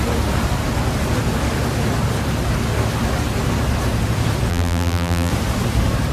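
Heavy rain as a steady rushing hiss, with a steady low hum underneath.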